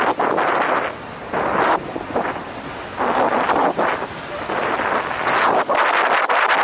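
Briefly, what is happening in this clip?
Riding noise from a bike-share bicycle on city pavement: a continuous rush of wind and road noise with frequent small rattles and clicks from the bike.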